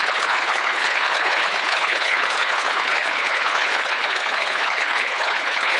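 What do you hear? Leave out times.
A church congregation applauding steadily and without a break: the people's assent to the bishop's choice of the candidates for the priesthood.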